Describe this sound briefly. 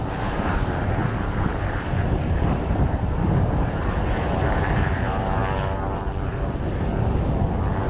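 Fuji T-7 trainer's turboprop engine and propeller running at ground idle: a steady whining hum whose pitch wavers now and then. Heavy wind rumble buffets the microphone underneath.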